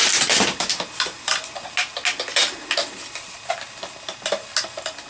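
Irregular sharp plastic clicks and crinkles as a pistol-grip RC radio transmitter is handled and taken out of its clear plastic wrapping.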